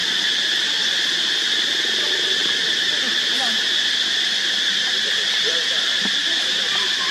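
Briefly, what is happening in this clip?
Steady high-pitched insect chorus droning without a break, with a few faint short chirps in the background.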